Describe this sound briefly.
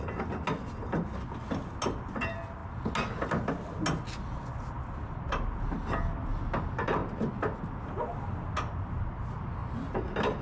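Flatbed trailer strap winch being tightened with a winch bar: the pawl clicks over the ratchet teeth in irregular runs of sharp clicks, with a few louder metal knocks.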